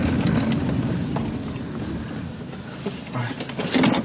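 Low rumble of a moving car heard from inside the cabin, slowly fading, with a short sharp knock right at the end.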